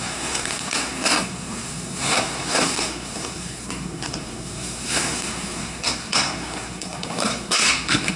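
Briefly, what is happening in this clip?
Hard plastic clicks and knocks from a 3D-printed cylinder maze puzzle as its sleeve is twisted and slid along the raised maze paths of the inner cylinder.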